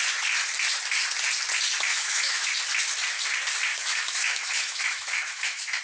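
Audience applauding, with many hands clapping densely and evenly.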